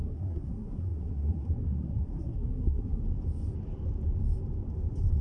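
Steady low rumble of a car on the move, heard from inside its cabin: engine and tyre noise.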